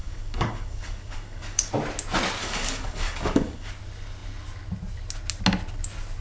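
Light clicks and knocks of kitchen utensils and bowls being handled at the stovetop, a scattering of short taps with a busier patch about two and a half seconds in, over a steady low hum.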